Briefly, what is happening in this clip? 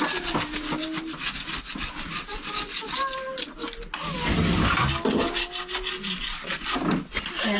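Repeated hand scraping and rubbing strokes, irregular and closely spaced, going on throughout.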